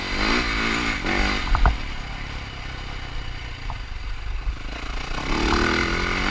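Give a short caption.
Yamaha 450 four-stroke dirt bike engine revving up and easing off again and again under off-road race riding, over a steady low rumble. A few sharp knocks cut through.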